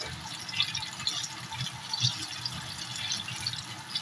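Banana fritters frying in hot oil in a pan: steady sizzling with scattered crackles and pops.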